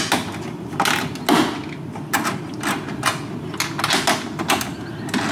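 Ratchet wrench with an 8 mm socket clicking in short irregular runs as it loosens a tail light mounting bolt, with one sharper knock about a second in.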